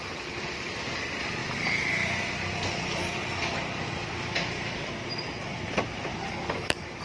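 Vehicle engines idling with a steady low rumble, and two sharp clicks near the end.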